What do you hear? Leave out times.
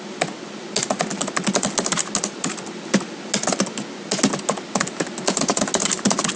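Typing on a computer keyboard.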